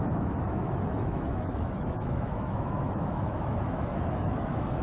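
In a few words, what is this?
wind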